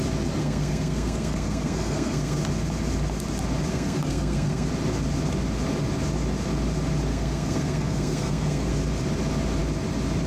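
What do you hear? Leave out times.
Cabin noise inside a Boeing 777-200ER taxiing on the ground: a steady low rumble of engines and rolling wheels, with a thin steady whine above it.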